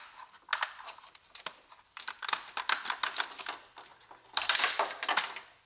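Engine wiring harness and its sheathing being worked loose by hand, with irregular plastic clicks and clatters and bursts of rustling. The loudest burst comes about four and a half seconds in.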